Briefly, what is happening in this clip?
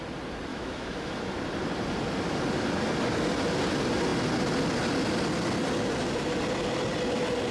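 Freight train passing close: an EH500 electric locomotive hauling a long train of container wagons.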